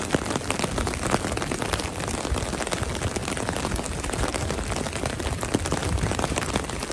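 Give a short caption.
Steady rain falling on a paved alley: an even hiss thick with the small ticks of individual drops.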